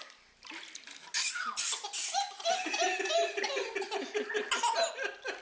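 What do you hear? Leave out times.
Baby laughing hard with high-pitched belly laughs.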